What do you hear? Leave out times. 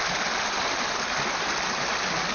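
Rain-swollen hillside stream rushing steadily, its floodwater running over a washed-out path.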